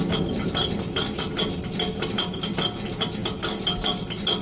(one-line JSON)
{"title": "Lithuania, Utena, inside the ventilation tube", "date": "2011-02-08 11:10:00", "description": "windy day outside...strange sounds inside the ventilation tube", "latitude": "55.51", "longitude": "25.60", "altitude": "110", "timezone": "Europe/Vilnius"}